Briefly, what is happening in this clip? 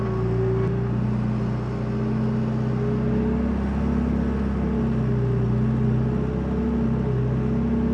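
John Deere 310G backhoe loader's diesel engine running hard as the front bucket pushes dirt.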